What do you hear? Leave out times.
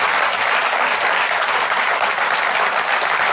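Large audience applauding.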